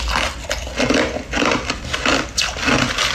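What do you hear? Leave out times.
Hard clear ice being bitten and chewed: crisp crunching in a quick, even rhythm.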